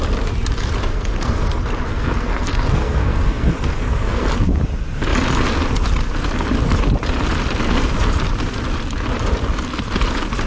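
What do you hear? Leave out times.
Wind rushing over the camera microphone and a downhill mountain bike's tyres and frame rattling and rumbling over rough trail at speed.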